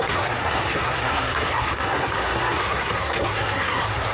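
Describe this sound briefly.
Shallow stream running over a stony bed, a steady rushing babble of water, with scattered small clicks over it.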